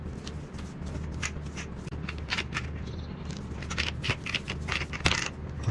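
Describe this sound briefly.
PTFE thread-seal tape being pulled off its roll and wrapped around the threads of a steel pipe fitting.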